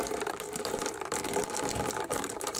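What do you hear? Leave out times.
Coolant draining from a garden tractor's opened radiator drain cock and splashing and pattering below.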